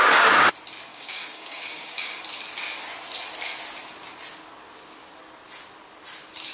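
Spray-paint can being tried with a newly fitted 'banana' cap: light metallic rattling, then about five short hissing spray spurts, roughly half a second apart near the end.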